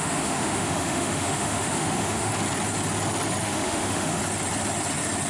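Engine and machinery of an FMWorld WD 102pro tracked rice combine harvester running steadily and loudly at close range as it crawls through soft, muddy paddy ground.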